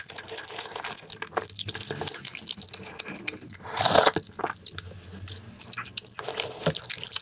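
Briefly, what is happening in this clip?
Close-miked wet chewing and slurping: a man eating tuna kimchi stew with soft tofu and pan-fried pink sausage jeon. Many quick wet clicks.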